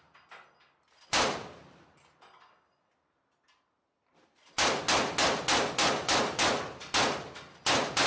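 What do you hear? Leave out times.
Ship-mounted remote-operated autocannon firing at sea.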